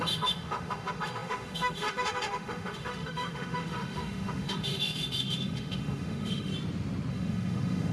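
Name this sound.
car horn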